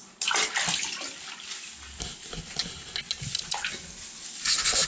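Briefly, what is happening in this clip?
Water sloshing and splashing in a bathtub as hands scrub a soapy, wet puppy.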